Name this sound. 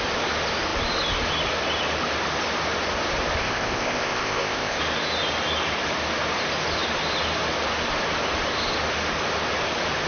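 river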